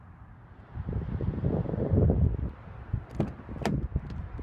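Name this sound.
car door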